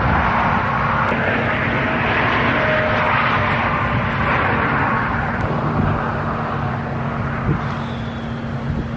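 A distant engine drone, a steady roar over a low hum, slowly fading over the seconds.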